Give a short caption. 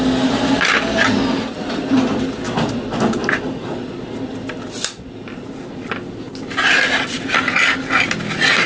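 Steel rod and bent flat-bar latch pieces handled and shifted against each other and a board: scattered light clicks, taps and rubbing.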